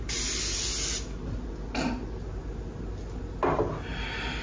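Aerosol sunscreen spray can hissing for about a second as it is sprayed onto the face. A sharp knock comes about three and a half seconds in, followed by a fainter hiss.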